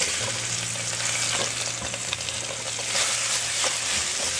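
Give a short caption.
Seasoned beef chunks sizzling as they fry in hot oil in an aluminium pot: a steady crackling hiss with many small pops. A spoon pushes the meat in and stirs it.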